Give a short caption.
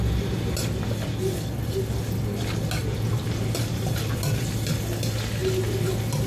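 Chopped garlic frying in oil in a stainless steel wok.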